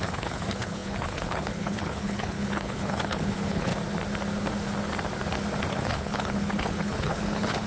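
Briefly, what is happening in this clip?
Motorcycle engine running steadily at cruising speed, with wind rushing over the microphone.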